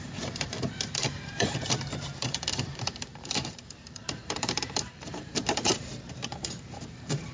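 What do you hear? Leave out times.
Scattered plastic clicks and knocks of a Mitsubishi Lancer GSR's dashboard aircon vent being pressed into the dash and its louver fins moved by hand.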